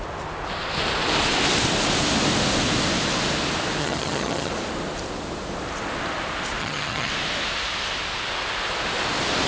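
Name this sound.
ocean waves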